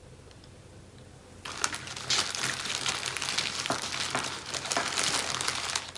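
Crinkling and rustling, like plastic packaging being handled, with many small clicks, starting about two seconds in and going on steadily to the end.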